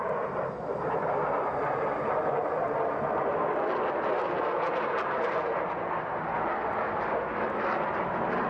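Jet noise from F-14 Tomcat fighter jets flying low overhead: a loud, steady rushing sound.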